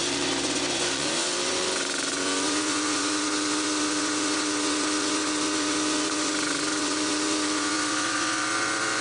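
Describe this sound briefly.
Brand-new Autoflight 700cc parallel-twin two-stroke aircraft engine on its first run, turning a propeller.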